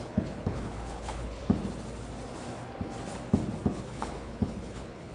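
Crayon scribbling on paper laid on a hard table, with irregular short knocks as the strokes hit the surface, over a low steady hum.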